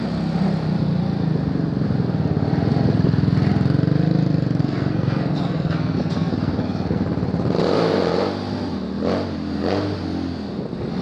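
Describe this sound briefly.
Small motorcycle engines running and revving, pitch rising and falling with the throttle as the bikes are ridden on the back wheel in wheelies.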